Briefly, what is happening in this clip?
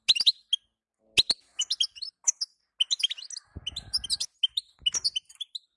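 European goldfinch twittering: fast, chattering runs of high chirps and trills in bursts with short pauses.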